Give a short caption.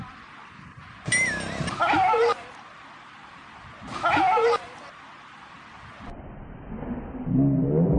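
Dog startled by a toy tiger.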